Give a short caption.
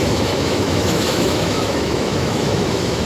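Empty GDT ore gondola wagons rolling past at steady speed: a continuous heavy rumble of steel wheels on the rails, broken by sharp clicks and short high squeaks at irregular moments.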